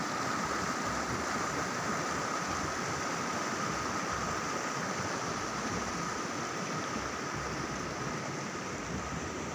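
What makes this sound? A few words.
stream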